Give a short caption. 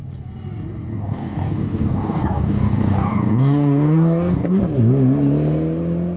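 Rally cars taking a tight hairpin one after another, engines revving up and down as they brake, turn and accelerate away, with tyres squealing on the tarmac. The sound breaks off and starts again several times as separate passes follow each other.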